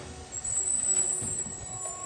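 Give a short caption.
Electric side-loader garbage truck moving off and working its bin-lifting arm.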